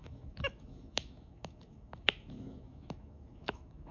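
Silicone pop-it fidget toy being pressed bubble by bubble, giving about six sharp, irregular pops, the loudest a little past two seconds in.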